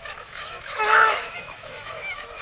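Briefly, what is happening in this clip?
Flamingo flock honking.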